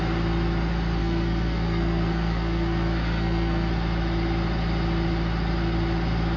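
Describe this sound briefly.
Excavator's diesel engine running steadily.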